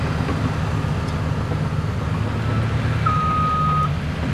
Berlin, Gardens of the World, path toward Italian Garden - construction of English garden
the English garden is under construction. a bulldozer whirr behind the fence. it's working hard, pushing dirt, leveling ground. the sounds of the construction site were to be hear all around the gardens area.